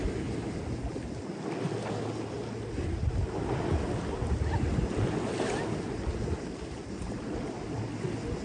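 Wind rumbling and gusting on the microphone at the seaside, over the wash of waves on the shore.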